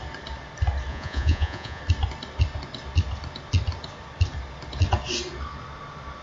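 Computer keyboard and mouse clicking at an irregular pace, about a dozen sharp clicks, as values are typed into table cells. The clicks stop about five and a half seconds in.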